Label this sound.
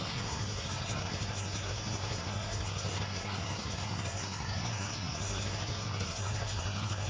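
golf cart engine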